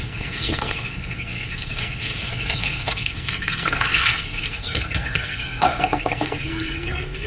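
Milk poured from a carton over ice into a plastic cup and into a plastic jug, with light clicks of handling and one sharp tap about five and a half seconds in.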